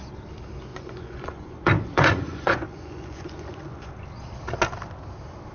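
Hard baked salt crust being broken apart by hand, giving sharp cracks and clicks of brittle chunks. Three come close together about two seconds in, and another near five seconds.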